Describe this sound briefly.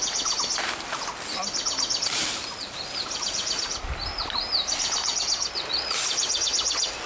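Dense crackling and rustling of sticks, leafy branches and stones being handled.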